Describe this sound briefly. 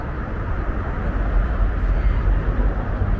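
Wind on the microphone, an uneven low rumble over a steady outdoor hiss.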